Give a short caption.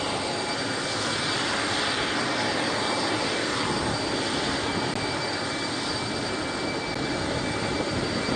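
Jet aircraft engine noise: a steady rush with a thin high-pitched whine held throughout.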